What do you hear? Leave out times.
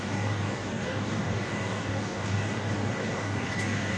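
A machine running with a steady low hum and a thin, faint high whine above it.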